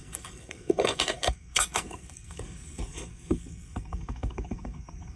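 A few sharp clicks and knocks as a Stampin' Up ink pad case and a clear acrylic stamp block are picked up and the pad opened, then a quick run of light taps as the rubber stamp is dabbed onto the Night of Navy ink pad to ink it.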